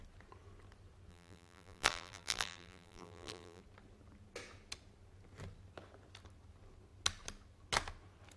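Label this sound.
air rifle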